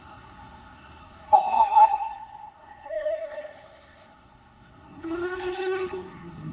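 Steam locomotive whistles sounding three times in turn, each blast at a different pitch: a higher one about one and a half seconds in, a lower one about three seconds in, and a deeper, fuller one near the end, over a faint steady steam hiss. Three whistles from the three engines of a triple-header, the exchange of whistles before a multiple-headed train starts away.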